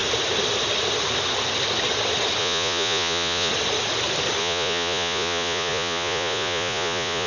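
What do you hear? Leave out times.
Shallow creek water running over and around a rock, a steady rushing.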